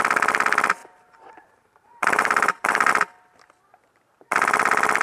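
Polarstar HPA-converted A&K M249 airsoft light machine gun firing full-auto bursts of rapid, even shots. There are four bursts: one of about a second at the start, two short ones close together two to three seconds in, and one of about a second near the end.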